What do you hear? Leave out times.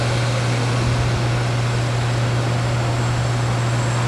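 Steady low drone with a faint high whine from a parked Airbus A330 freighter and its ground equipment idling on the apron.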